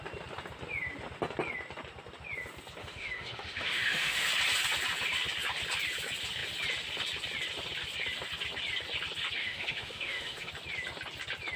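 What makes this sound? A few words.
frying oil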